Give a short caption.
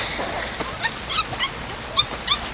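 Young ape's short squeaky whimpering calls from the film soundtrack, several in quick succession, each sliding in pitch.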